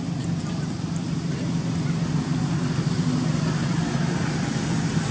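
Steady low engine hum of a running motor vehicle.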